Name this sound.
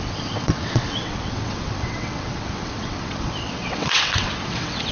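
baseball bat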